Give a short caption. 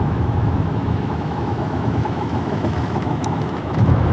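Steady road noise inside a moving car at highway speed: tyre and engine drone with wind.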